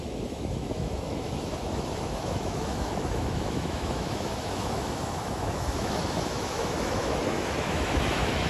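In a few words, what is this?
ocean waves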